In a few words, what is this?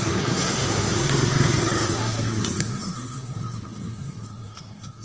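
engine, metal parts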